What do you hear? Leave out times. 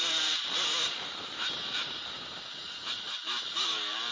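Off-road motorcycle engine revving as it is ridden, its pitch climbing and dropping back over and over as the rider works the throttle and gears.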